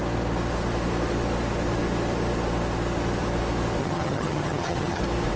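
A steady low machine hum with hiss, at an even level, with a few short light clicks near the end.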